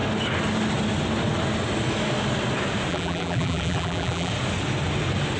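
Steady rushing background noise with a faint low hum, and a single light knock about three seconds in.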